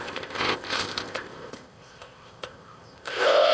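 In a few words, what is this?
drill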